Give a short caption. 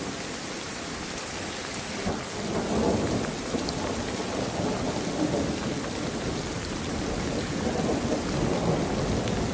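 Strong wind gusting through oil palm fronds.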